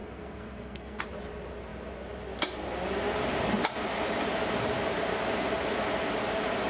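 Hobart Handler 120 MIG welder's cooling fan running, with a few sharp clicks. About two and a half seconds in, the wire feed motor starts with a steady hum and runs quietly, its wire feed speed rheostat contacts freshly cleaned of oxidation with a commutator stone.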